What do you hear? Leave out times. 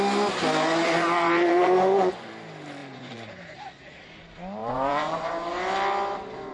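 Rally car engines accelerating hard through the gears as cars pass on the asphalt stage, the pitch climbing and dropping with each shift.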